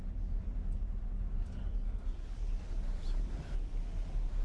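Wind buffeting the microphone in a gusty low rumble, over the steady noise of a large passenger ship under way at sea.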